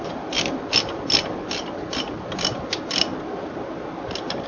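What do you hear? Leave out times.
Hand ratchet wrench clicking as a bolt is tightened: a few scattered clicks.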